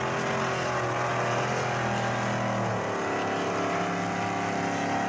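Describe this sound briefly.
Mud buggy's engine running steadily under load as the big tires churn through deep mud.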